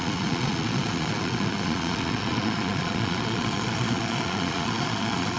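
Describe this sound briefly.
Claas Lexion 650 combine harvester running steadily under load as it cuts barley and augers grain into a trailer, with a tractor's engine running alongside. A steady drone with a few held high whines over it.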